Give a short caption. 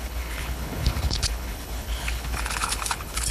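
A bunch of car keys jangling and clinking as they are handled at the ignition.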